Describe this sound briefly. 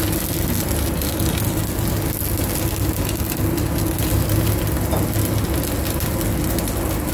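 Pizza dough cooking in a frying pan on a gas stove: a steady low hiss with a faint sizzle, and light ticks as toppings are dropped onto it.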